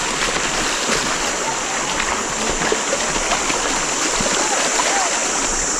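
A river flowing steadily, its water noise even and unbroken, with faint distant voices.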